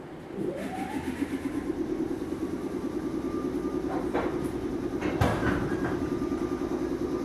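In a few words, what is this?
electric train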